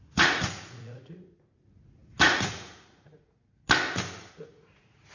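Central Pneumatic 23-gauge air pin nailer firing three times, roughly one and a half to two seconds apart, pinning a glued mitered wood corner; each shot is a sharp crack that trails off quickly.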